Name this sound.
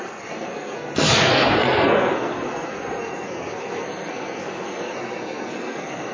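rifle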